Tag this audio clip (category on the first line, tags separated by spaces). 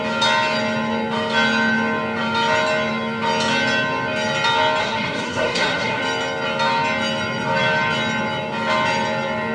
Soundscapes > Urban
nice bells